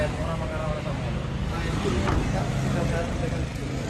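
A car engine idling steadily, with a car door shut with one solid thump a little over two seconds in.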